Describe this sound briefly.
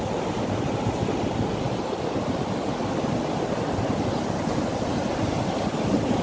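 Sea surf breaking and washing against boulders, a steady rushing noise, with wind buffeting the microphone.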